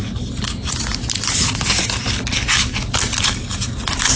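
Sticker sheets being handled and flipped through: rustling and crinkling of thin sheets, with many small sharp crackles scattered throughout.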